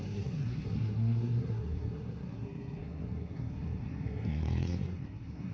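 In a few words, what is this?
car engine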